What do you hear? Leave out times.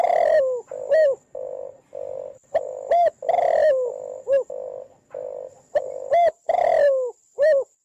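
Recorded calls of spotted, red collared and zebra doves mixed together.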